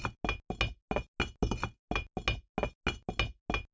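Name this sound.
bricks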